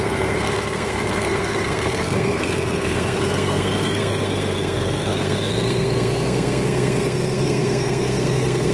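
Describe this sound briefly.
Rebuilt 8.3L Cummins inline-six diesel running.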